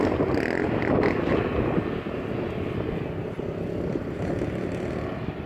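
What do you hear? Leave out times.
Off-road vehicle's engine revving hard as it drifts across the sand.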